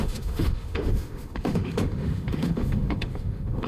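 Electric trolling motor pushing a jon boat through shallow rocky water, with a low rumble and irregular knocks and clatter as the prop strikes rocks on the bottom, several hits a second.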